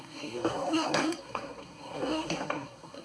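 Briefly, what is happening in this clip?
A spoon stirring in a metal pot of heating frying oil and rosin, scraping and clinking against the pot's bottom and side in three short bouts.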